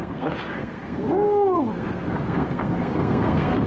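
Carriage of the Bavarian Zugspitze cog railway running, a steady rumble with faint rattles. About a second in, a woman's voice gives one drawn-out wordless "ooh" that rises and then falls in pitch.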